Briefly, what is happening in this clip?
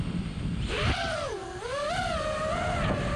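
FPV racing quadcopter's brushless motors and propellers: a steady low hum while armed on the ground.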